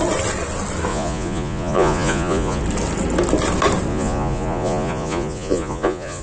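A wooden spatula stirs a thick mushroom-and-curd masala in an aluminium pressure cooker while it sizzles faintly over the flame. The spatula knocks against the pot a few times, loudest about three and a half seconds in.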